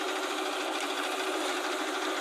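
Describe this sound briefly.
Tata tipper truck's diesel engine running steadily with a fast rattle, driving the hydraulic hoist as the dump body tilts up to tip out its load of earth.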